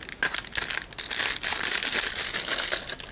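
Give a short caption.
Clear plastic bags around plastic model-kit sprues crinkling and rustling as they are handled, in irregular crackly bursts with small sharp ticks.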